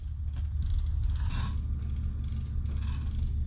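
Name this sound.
boat engine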